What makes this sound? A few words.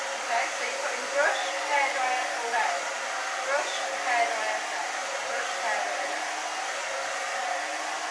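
hair dryer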